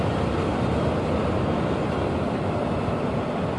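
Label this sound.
freight train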